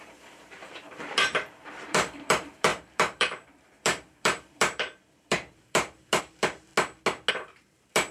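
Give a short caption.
Blacksmith's hand hammer striking hot iron bars on an anvil, setting and working a forge weld.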